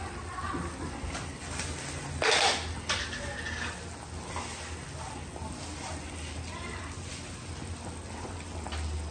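A pot of bulalo soup boiling steadily on the stove, with one short, loud clatter about two seconds in.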